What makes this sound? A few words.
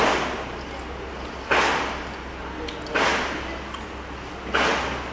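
construction work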